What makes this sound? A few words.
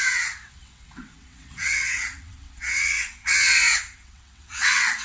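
crow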